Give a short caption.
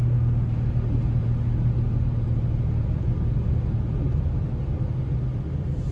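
Car driving: a steady low engine and road rumble.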